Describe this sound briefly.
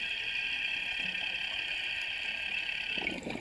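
Scuba diver's regulator breathing underwater.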